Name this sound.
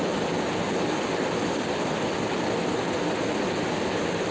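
background noise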